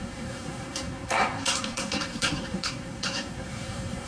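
A string of light clicks and taps, about eight in two seconds, starting a little over a second in, the first the loudest.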